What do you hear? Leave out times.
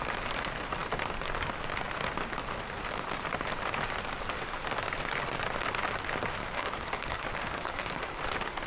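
Light rain falling on an umbrella overhead: a dense, steady spatter of small drop taps.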